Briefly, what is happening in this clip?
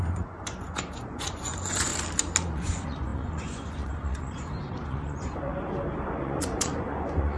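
Hands fitting a rubber lock-on grip and controls onto a bicycle handlebar.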